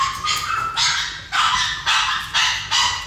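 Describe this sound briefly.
Labrador retriever licking its injured leg.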